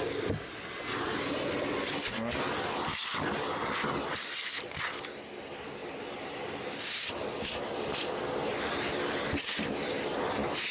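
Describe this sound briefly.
Vacuum cleaner suction through a hose nozzle, a steady rushing hiss as dust is sucked out of a canister vacuum's plastic housing. It dips and changes in tone several times as the nozzle is moved and pressed against the plastic.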